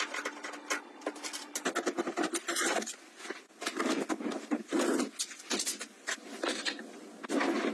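Close-up handling noises from cleaning kitchen appliances: a quick string of clicks, clacks and rubbing as a metal range hood grease filter is unclipped and handled, a dishwasher is loaded and a built-in oven door is opened.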